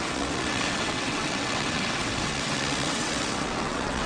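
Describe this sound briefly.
Bus engines running amid passing street traffic, with the hiss of a passing vehicle.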